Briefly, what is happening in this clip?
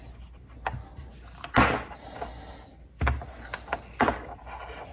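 Small flashlight headlamps being handled on a hard stone countertop: rubbing and shuffling, with a few sharp knocks as they are set down and moved.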